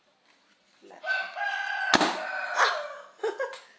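A rooster crowing, one drawn-out call lasting about two seconds, with a sharp snap about two seconds in and a few short noises after it.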